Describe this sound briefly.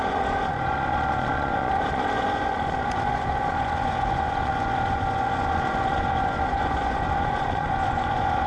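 Honda SL90's 90 cc single-cylinder four-stroke engine running steadily while riding, with wind on the microphone.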